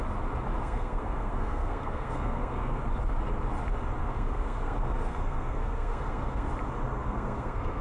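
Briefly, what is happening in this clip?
Steady road and tyre noise of a car cruising on a wet highway, heard from inside the cabin, with a low rumble and no distinct events.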